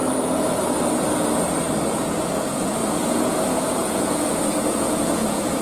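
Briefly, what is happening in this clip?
Hino 500 FM heavy truck's diesel engine running steadily as the loaded truck comes down a steep grade, with a thin high whistle wavering slightly in pitch over the engine sound.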